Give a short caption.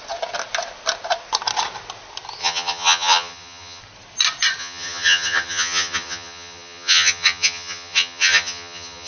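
Small pocket-knife scissors cutting through the thin aluminium wall of a soda can: a run of sharp metallic snips and clicks.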